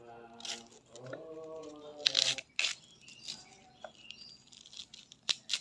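Napa cabbage leaves being cut and snapped apart by hand with a knife: crisp cracks and crunches, the sharpest about two and a half, three and five and a half seconds in. A held, high pitched whine sounds twice over the first three seconds.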